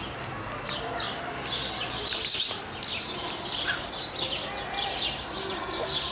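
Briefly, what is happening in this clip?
Small birds chirping over and over, with a low background rumble.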